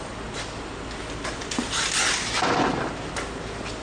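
Scattered knocks and clicks of handling in a workshop, with a short louder clatter about two and a half seconds in.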